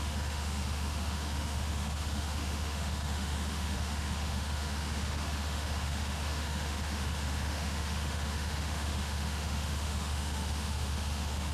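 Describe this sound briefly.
An engine running steadily, a low, even hum that holds unchanged throughout.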